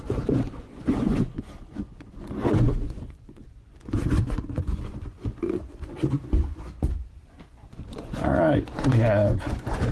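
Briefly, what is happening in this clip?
Cardboard trading-card boxes being handled and set down on a table: scattered knocks, scrapes and rustles of cardboard.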